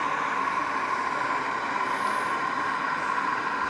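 O gauge model GWR diesel railcar running slowly along the track, a steady, unbroken hum.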